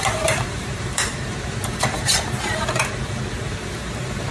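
A spoon scraping and knocking against a plastic measuring cup as thick coconut milk is scooped out into a glass mixing bowl: a handful of light, separate clicks over a steady low hum.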